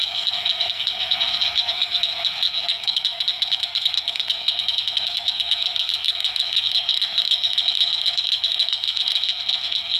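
A dense chorus of small calling animals: rapid, high clicks repeating steadily, over a fainter, lower steady band of calls.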